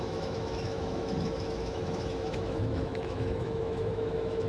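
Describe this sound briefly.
Metro-North M7 electric railcar heard from inside its restroom.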